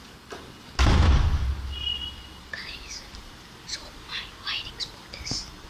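A sudden loud thump about a second in that fades over about a second, followed by a child's soft whispering.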